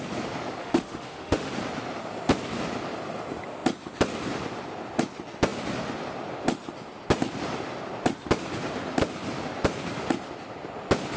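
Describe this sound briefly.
Myth and Mayhem firework barrage (cake) firing.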